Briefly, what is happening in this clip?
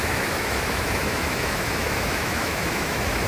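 Narusawa Falls and its rocky stream rushing: a loud, steady, even roar of falling and tumbling water.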